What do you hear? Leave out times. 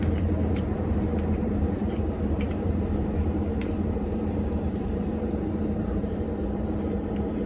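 Steady low mechanical hum and rumble with a constant tone, with faint light clicks now and then.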